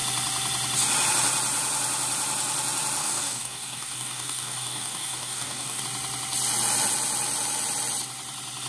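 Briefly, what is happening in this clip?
Belt grinder running with a steady motor hum.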